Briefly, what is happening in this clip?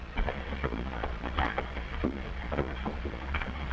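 A fistfight in an old film soundtrack: a steady run of punches, thuds and scuffling.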